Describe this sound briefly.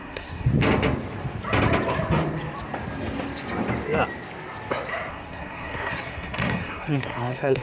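Domestic pigeons cooing in low, repeated bursts.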